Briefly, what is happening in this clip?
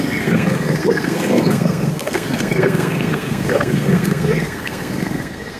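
Lions growling over a freshly killed buffalo calf, a run of low, rough growls with louder bursts.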